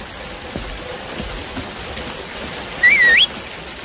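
Steady rain falling, and about three seconds in a single short, loud human whistle that wavers and then sweeps sharply upward: a call to the farm's sheepdog.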